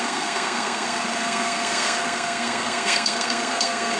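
Steady electric hum of workshop machinery, with a few light metallic clinks a little over two and a half seconds in as the flywheel is shifted on the milling machine table.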